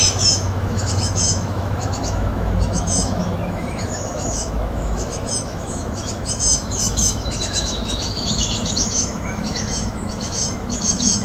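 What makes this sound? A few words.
bird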